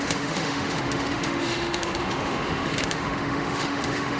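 Induction cooktop running with a steady hum and fan hiss, the macaroni in the pan frying with a few faint crackles.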